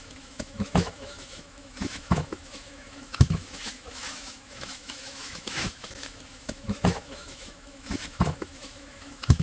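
Sharp knocks or taps repeating unevenly, about one a second, over a faint steady buzz.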